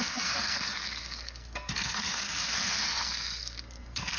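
A rake dragged through loose rocks in three long scraping strokes about two seconds apart, each beginning with a sharp click, the stones grating and clinking against each other.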